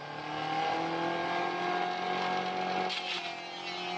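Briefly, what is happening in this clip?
Forage chopper driven by a 1 hp electric motor from a Shimizu water pump through a V-belt, running with a steady humming whine and the noise of its blades cutting leafy green branches fed in by hand.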